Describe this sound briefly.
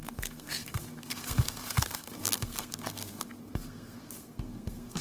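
Plastic bag crinkling and rustling in irregular bursts as it is handled.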